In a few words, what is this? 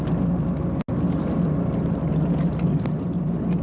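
boat engine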